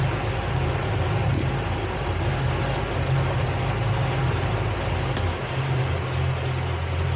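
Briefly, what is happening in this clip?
A towboat's engine running steadily under way at low speed, a low, even hum.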